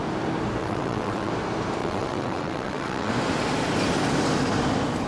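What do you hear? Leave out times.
Downtown city street traffic: a steady wash of engine and tyre noise.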